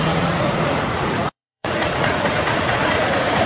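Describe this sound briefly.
Busy bus-stand ambience: vehicle engines running, horns honking several times and a steady murmur of voices. Three short silent breaks split it into separate stretches.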